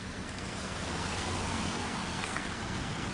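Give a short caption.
Steady rain with the hiss of traffic on a wet street.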